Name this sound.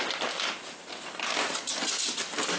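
plastic bag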